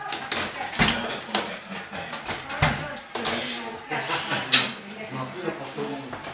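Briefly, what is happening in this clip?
People talking over a table-football game, with several sharp knocks from the ball and rods striking the table.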